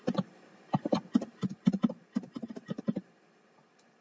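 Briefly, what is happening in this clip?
Computer keyboard typing.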